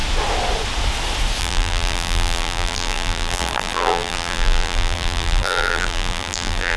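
A steady low rumble, like wind on the microphone, under a few short soft rustles and breaths. The sharpest rustle comes a little before six seconds in.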